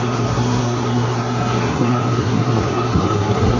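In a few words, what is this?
ship machinery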